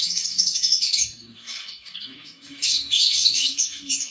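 Cage birds chirping and chattering rapidly in a bird room, in two busy stretches with a short lull around the middle.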